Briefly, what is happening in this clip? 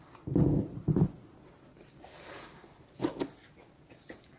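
Chainsaw engine parts and tools handled on a work table.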